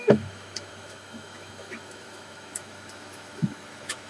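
CTC 3D printer's stepper motors whining on a steady two-note pitch, then cutting off with a click about a third of a second in. After that only a few faint, scattered ticks from the machine.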